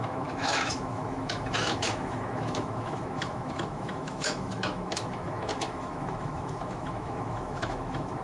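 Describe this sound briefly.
Irregular sharp clicks and taps, a dozen or so, as a screwdriver tightens the mounting screws of a uPVC window handle: the metal tool knocking on the screw heads and the plastic handle.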